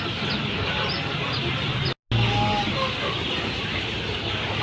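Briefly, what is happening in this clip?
Chickens clucking.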